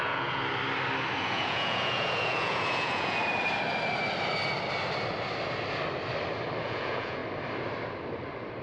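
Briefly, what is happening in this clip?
Boeing 747SP's four turbofan engines at takeoff power as the jet lifts off and climbs away.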